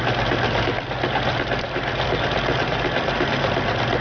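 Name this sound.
motor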